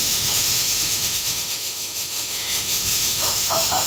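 Amazon parrot making a steady breathy hiss. About three and a half seconds in, it breaks into a quick run of rapid pulsed chattering notes.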